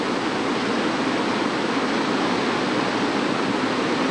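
Floodwater rushing through a wash around a stranded truck, a steady, even rush of noise.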